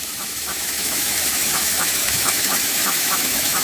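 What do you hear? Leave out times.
A steady rushing hiss that slowly grows a little louder.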